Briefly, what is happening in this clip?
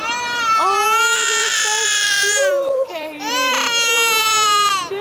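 Toddler crying hard right after having his ears pierced: a run of about five long, high wails with short catches of breath between them.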